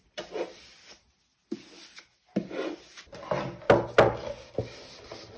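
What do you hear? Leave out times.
A sheet of paper rustling and rubbing against a wooden panel as it is handled and folded over the panel's edges for water-stretching, in scattered strokes.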